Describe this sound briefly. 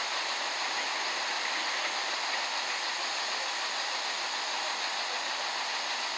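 Steady hissing drone of a Class 165 diesel multiple unit idling at the platform, with a few small clicks.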